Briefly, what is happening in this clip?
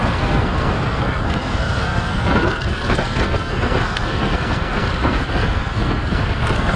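Wind buffeting the microphone of a bike-mounted camera on a road bike riding at race speed.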